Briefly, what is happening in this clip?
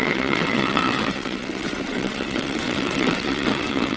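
A train running, a steady rumble.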